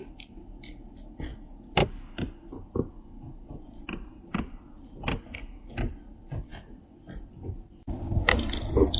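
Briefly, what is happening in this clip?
Field recording of sharp, irregular clicks and short whispery snaps over a low hiss.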